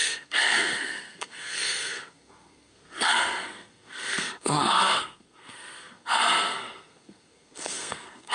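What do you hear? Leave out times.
A person's voice acting out a wounded character.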